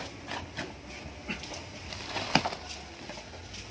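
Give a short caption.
Burnt fertilizer being scraped up with a small hand tool and tipped into a woven plastic sack: irregular scrapes and soft knocks.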